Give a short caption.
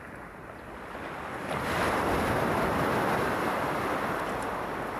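Small sea waves breaking and washing up a pebble beach, in four slow swells of surf with quieter wash between them.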